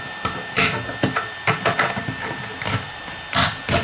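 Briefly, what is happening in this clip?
Plastic K'nex rods and connectors clicking and snapping together as they are pressed into place.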